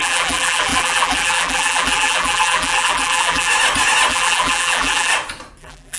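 Honda CB550 four-cylinder engine being cranked over by its starter for a compression test on one cylinder, with an even beat of about two and a half compression strokes a second; the cranking stops about five and a half seconds in. The freshly rebuilt cylinder, with a little oil squirted in, builds to about 170 psi.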